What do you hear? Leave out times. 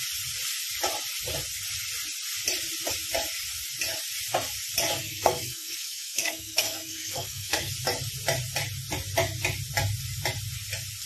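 Chopped onions sizzling in hot oil in a steel kadai.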